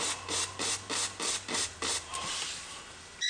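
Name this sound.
paintbrush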